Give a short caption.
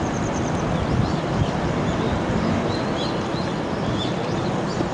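Steady rush of a shallow river running over a rocky bed, with small birds chirping now and then.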